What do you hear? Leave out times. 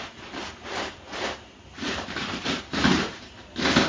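A person exercising barefoot on an inflatable rubber balance disc.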